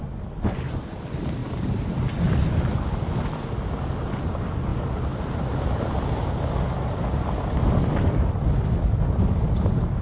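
Vehicle driving down a gravel road: a steady rumble of tyres on loose gravel, with wind buffeting the microphone and a few sharp ticks.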